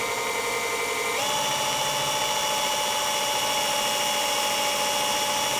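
Cordless drill running steadily while spinning a small abrasive wheel, with a screwdriver tip held against it for regrinding. The motor whine steps up in pitch once, about a second in, as the speed increases, then holds.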